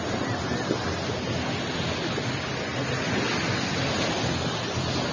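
Steady beach ambience: gentle surf washing on the shore, mixed with wind on the microphone.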